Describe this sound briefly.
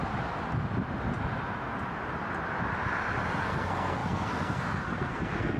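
Jet engine noise from a large twin-engine airliner passing low overhead on approach with its gear down, mixed with gusty wind buffeting the microphone.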